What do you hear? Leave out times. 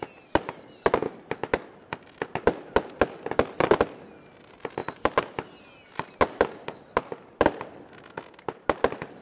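Aerial fireworks display: launches and shell bursts cracking in rapid succession.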